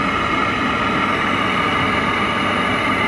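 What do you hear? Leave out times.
Gas brazing torch burning steadily with a constant hiss against a copper refrigerant pipe at an air-conditioner compressor's stub. The flame is heating the brazed joint to free the pipe from the dead compressor.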